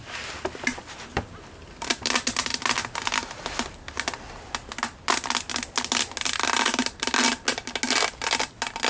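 Thin cured-resin support struts on a resin 3D print snapping off by the handful as they are pulled away: dense runs of crisp crackling snaps, with short pauses between the handfuls.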